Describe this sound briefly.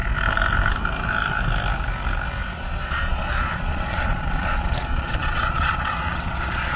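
Garden-railway locomotive running along its track: a steady mechanical whine from its drive, with rumble and light clicking from the wheels on the rails.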